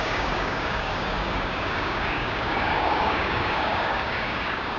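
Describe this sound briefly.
Airbus A380 jet engines running as the airliner taxis on the airfield, a steady rushing jet noise with a low rumble underneath.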